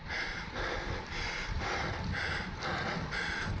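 A cyclist's heavy, rhythmic breathing from exertion on a steep climb, about two breaths a second, over a low rumble of road and wind.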